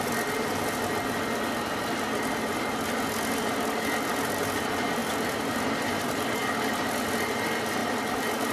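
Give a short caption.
Cable car running during a ride: a steady mechanical running noise with a constant high whine over it, unchanging throughout.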